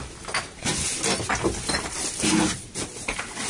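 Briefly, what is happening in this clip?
Metal cooking pots and household containers being handled, a series of sharp knocks and clinks.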